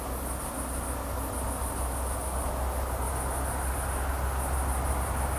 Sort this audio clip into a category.
Soundscapes > Nature